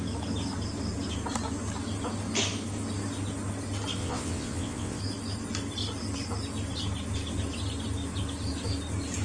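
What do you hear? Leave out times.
Repeated short high chirps in little runs, from small animals such as birds or insects, over a steady low hum.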